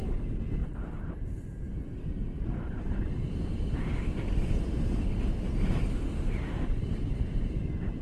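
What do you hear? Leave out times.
Airflow of a tandem paraglider in flight buffeting an action camera's microphone: a steady, loud rush of wind noise.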